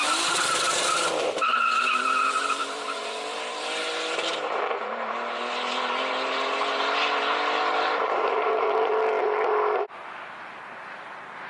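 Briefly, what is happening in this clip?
Modified 402 hp BMW E46 making a hard launch from a standstill.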